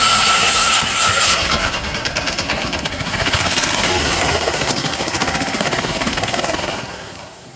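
A nearby engine running with a rapid, even pulsing that grows stronger midway and fades away near the end, with a thin high whine for about two seconds near the start.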